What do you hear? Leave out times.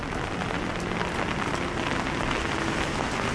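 Steady rain falling on wet city paving and street surfaces, an even hiss dotted with many small, sharp drop ticks.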